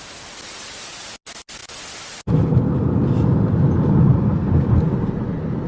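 TV-static hiss of a glitch transition effect, cut by a few sudden brief dropouts; about two seconds in it cuts abruptly to the steady low rumble of a moving car heard from inside the cabin.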